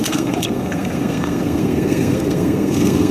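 A boat engine running steadily: an even low rumble, with a couple of faint clicks about half a second in.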